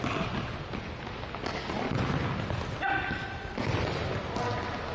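Futsal ball being kicked and bouncing on an indoor court: a handful of separate thuds spread irregularly through a few seconds.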